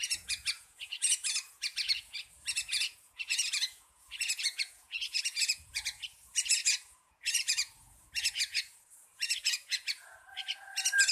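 Young yellow-vented bulbuls (trucukan) calling in a row of short, bright chirps, about two a second.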